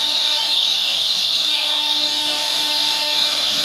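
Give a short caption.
CNC router spindle whining steadily as it carves a wood panel, with lower motor tones starting and stopping as the cutting head moves across the board.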